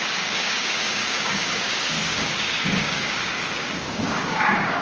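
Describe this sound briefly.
Steam hissing steadily from the Victorian Railways K-class steam locomotive K163.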